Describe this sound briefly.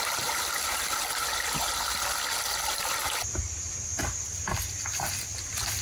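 Shallow creek water trickling over rock.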